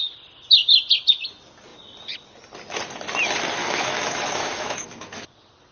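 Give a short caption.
Small birds chirping in many short, high calls scattered throughout.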